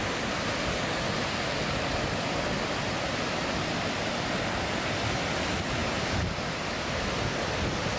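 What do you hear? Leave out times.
Steady rush of the Stekkjarfoss waterfall and its rapids, with wind buffeting the microphone.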